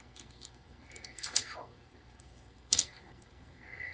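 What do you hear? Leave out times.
Pennies set one at a time into a floating tinfoil boat.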